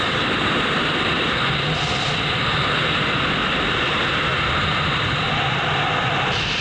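Steady rush of wind over the camera microphone during a descent under a parachute canopy.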